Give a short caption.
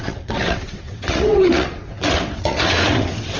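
Flexible foil dryer vent duct crinkling and rustling in the hands as it is stretched and measured, with scattered light knocks.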